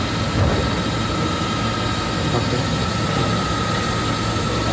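Mikron UCP 800 Duro five-axis machining centre running while its swivelling trunnion table tilts on the A axis: a steady machine hum with a thin high whine through it. A single thump comes about half a second in.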